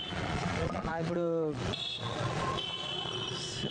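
Steady roadside traffic noise, with a person's voice briefly in the middle and a thin, high, steady whine through the second half.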